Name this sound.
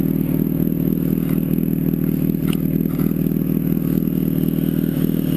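snowmobile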